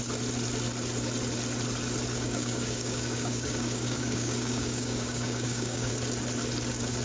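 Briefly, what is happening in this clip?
Top-loading washing machine filling its empty tub: a steady stream of water pouring from the fill spout into the tub, with a steady low hum underneath.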